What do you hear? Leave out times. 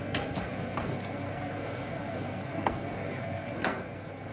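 Steady background hum with a handful of short, sharp clicks or taps scattered through it.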